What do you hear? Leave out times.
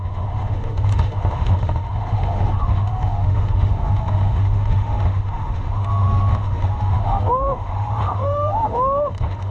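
Wind buffeting a bike-mounted camera's microphone on a fast mountain-bike descent over a dirt road, with the constant rumble of the tyres and frequent rattling knocks from the bike over bumps.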